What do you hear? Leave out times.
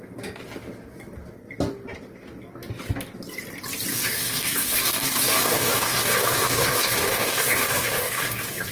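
Rinse water being poured off split fava beans through a plastic colander into a kitchen sink: a few knocks of the plastic bowl.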